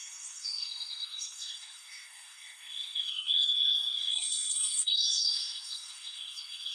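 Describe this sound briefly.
Several songbirds singing over one another, a mix of chirps, trills and short whistles.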